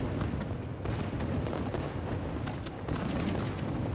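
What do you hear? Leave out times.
Aerial firework shells bursting in a dense, continuous barrage of booms and sharp cracks.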